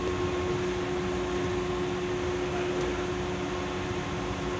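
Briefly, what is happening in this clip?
Steady cabin noise of a Taipei Metro train in motion: a low running rumble under a constant hum holding several steady tones, with no announcements.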